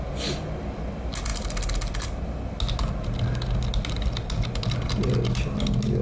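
Computer keyboard being typed on: quick runs of keystroke clicks with a short pause between runs.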